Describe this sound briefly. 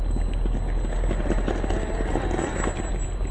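CrossRC XT4 radio-controlled rock crawler clambering over a boulder: irregular knocks and clatter of its tyres and chassis against the rock.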